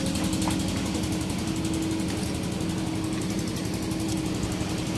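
Prime mover truck's diesel engine running steadily while hauling a bridge girder, an even low hum with no change in speed.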